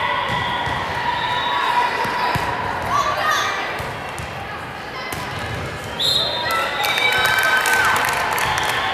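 Indoor volleyball rally in a large gym: the ball is struck and hits the floor several times as short sharp knocks, among players' voices calling out across the court.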